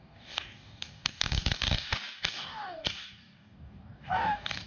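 Small firework going off in an irregular string of sharp crackling pops, thickest in the first couple of seconds, with a brief falling whistle partway through.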